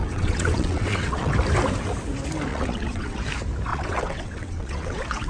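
Wind buffeting the microphone over splashing, sloshing sea water.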